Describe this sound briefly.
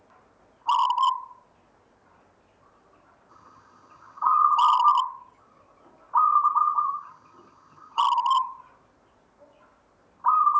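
A zebra dove (perkutut) cooing over and over.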